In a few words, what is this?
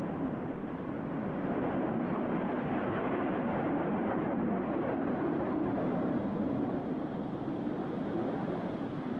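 jet aircraft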